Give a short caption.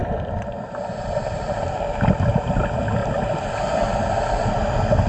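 A boat's engine running steadily, a constant drone over the noise of rushing, gurgling water.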